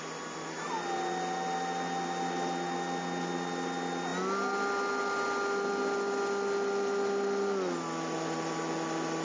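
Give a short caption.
Electric brushless motor and propeller of an E-flite Piper Cherokee RC model plane running on a 4S battery, heard from on board as a steady whine.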